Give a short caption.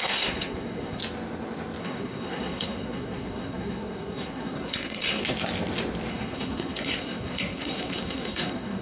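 Metal spoon and fork clinking and scraping on a plate.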